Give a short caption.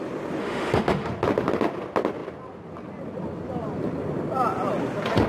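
Aerial fireworks display: shell bursts and crackling follow one another in quick succession.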